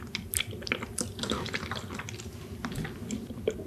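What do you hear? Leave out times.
Close-miked chewing of a mouthful of sea urchin and salmon roe: faint, soft, wet mouth sounds with many small, irregular clicks.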